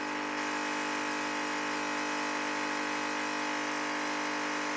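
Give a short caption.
DeLonghi Lattissima 680 Nespresso machine's pump running steadily as it brews the coffee shot of a latte macchiato, a steady hum of several tones.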